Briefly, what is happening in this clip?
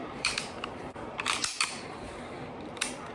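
Pistol being field-stripped and reassembled by hand: irregular metal clicks, clacks and knocks as the slide comes off the frame, small parts are handled and set down on a wooden table, and the slide is fitted back on.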